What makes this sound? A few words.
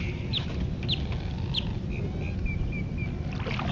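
fish splash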